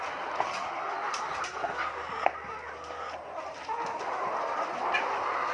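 A flock of caged laying hens clucking and calling together in an overlapping chorus, with a few sharp clicks in the first half.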